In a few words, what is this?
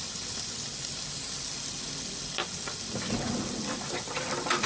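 knife chopping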